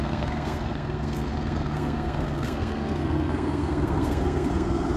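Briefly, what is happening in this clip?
A motor engine running steadily with a low hum.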